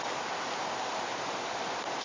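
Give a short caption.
Steady outdoor background noise.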